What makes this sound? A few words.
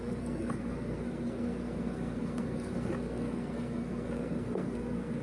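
machine hum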